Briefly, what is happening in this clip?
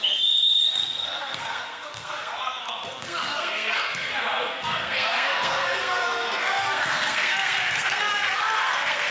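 Many students' voices talking and calling out in an echoing sports hall, with a ball bouncing and thudding on the court floor.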